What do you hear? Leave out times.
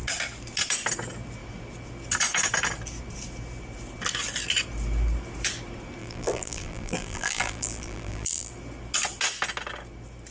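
Rolls of pink ribbon being handled.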